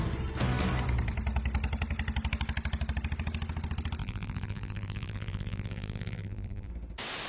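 Vento Thunderstar Custom 250 motorcycle engine running with a quick, even exhaust beat as it pulls away, fading out near the end. About seven seconds in, a sudden burst of hiss cuts in.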